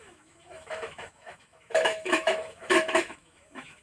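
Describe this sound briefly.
Metal pots and utensils clinking and clattering in irregular bursts as they are handled on a kitchen table, some strikes ringing briefly.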